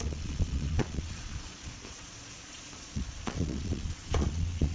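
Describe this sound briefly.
Sauced beef and broccoli sizzling on a Camp Chef flat-top griddle, with a metal spatula scraping and knocking as it pushes cooked vegetables out of a plastic container.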